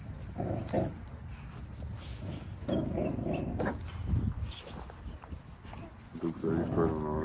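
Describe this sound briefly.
XL American Bully puppies growling and grunting as they play-fight and tug at each other.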